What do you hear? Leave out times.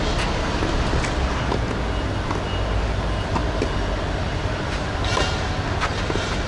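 Tennis ball struck by rackets in a rally: a few sharp knocks over a steady low outdoor rumble.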